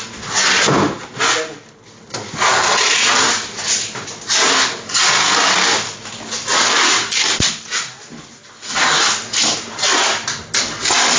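Packing noises: repeated bursts of rasping and rustling as plastic food containers and styrofoam boxes are handled, with a sharp click about seven and a half seconds in.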